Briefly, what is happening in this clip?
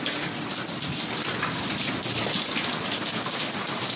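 Hail and rain falling on a patio and cars: a dense, steady patter of many small, sharp ticks.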